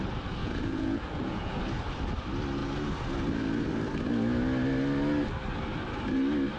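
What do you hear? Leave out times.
Two-stroke 300 cc dirt bike engine being ridden hard, revving up and dropping back over and over.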